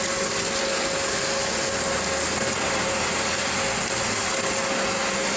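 Trailer concrete mixer pump running, with concrete in the mixing drum and hopper: a loud, steady machine noise with a constant whine.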